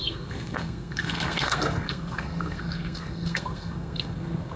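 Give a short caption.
Indian Runner ducks quacking in short, scattered calls.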